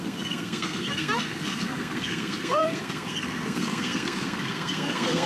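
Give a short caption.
A diesel-electric locomotive hauling a passenger train approaching.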